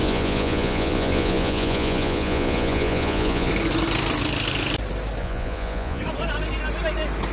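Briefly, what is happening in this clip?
Tractor-powered groundnut thresher running steadily.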